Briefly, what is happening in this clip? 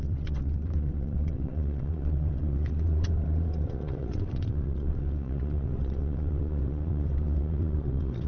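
Car driving at road speed, heard from inside the cabin: a steady low rumble of engine and tyres, with scattered light clicks and rattles.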